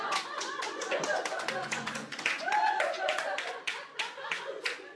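A small group of people clapping and laughing, the claps coming singly and unevenly rather than as a dense roar. Several voices slide down in pitch together at the very start.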